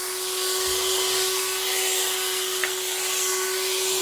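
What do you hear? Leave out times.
Mini rotary tool with a diamond cutting disc spinning up to a steady high whine.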